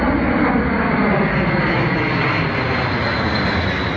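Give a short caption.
A B-52 bomber's eight TF33 turbofan jet engines at full power, growing louder as it climbs out and passes overhead.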